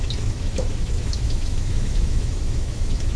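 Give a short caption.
Spinach fritter batter frying in hot oil in a pan: a steady sizzle dotted with scattered small pops and crackles.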